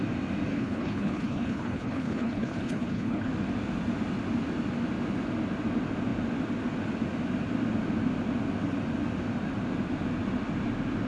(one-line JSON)
{"title": "neue maastrichter - train, dog", "date": "2011-10-03 01:40:00", "description": "cologne, night, freight train passes, dog mourns", "latitude": "50.94", "longitude": "6.93", "altitude": "56", "timezone": "Europe/Berlin"}